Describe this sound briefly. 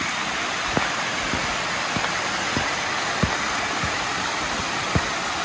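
Shallow mountain stream running over rock slabs, a steady rushing of water.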